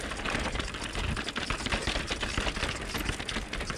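Mountain e-bike rattling down a rocky singletrack: tyres rolling over stone slabs, with rapid clicking and clatter from the bike. Wind rumbles on the handlebar-mounted camera's microphone.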